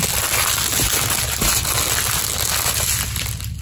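Clear plastic wrapping crinkling as a bundle of diamond-painting drill bags is handled, quietening near the end.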